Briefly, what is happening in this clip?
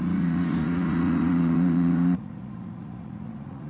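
LAV-25 light armored vehicle's diesel engine running loud, heard from on top of the moving vehicle.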